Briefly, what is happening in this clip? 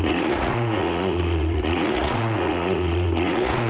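Audi TT 1.8 TFSI turbocharged four-cylinder revved repeatedly through an ARMYTRIX valvetronic exhaust.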